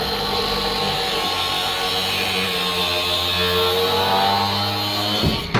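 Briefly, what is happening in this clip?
Cordless angle grinder with a cut-off wheel cutting through the steel of an old truck's steering column and cab.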